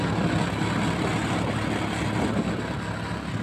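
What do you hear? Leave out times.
Small engine of a tracked motor-towing sled (snow dog) running steadily under way, a constant low droning note with a rush of wind and track noise over it.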